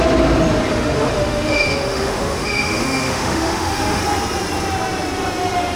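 Hanshin electric train's motors whining, the tone falling slowly in pitch as the train slows, over a steady rail rumble. Brief high wheel squeals come about one and a half and two and a half seconds in.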